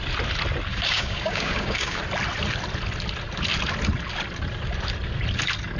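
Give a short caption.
Wind rumbling on the microphone aboard a small outrigger fishing boat at sea, with water slapping against the hull now and then in short sharp splashes.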